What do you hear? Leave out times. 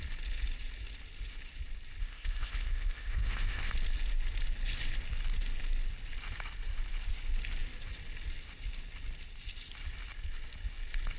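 Cube Stereo full-suspension mountain bike riding fast down a dirt singletrack: steady tyre noise over dirt and stones under heavy wind buffeting on the microphone, with the bike rattling and a scattering of sharp knocks as it hits bumps.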